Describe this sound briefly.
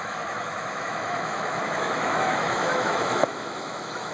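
Front-end loader's diesel engine running steadily.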